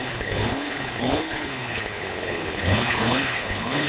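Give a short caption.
Gas chainsaw ripping lengthwise through a spruce log, freehand milling a 2x12 board.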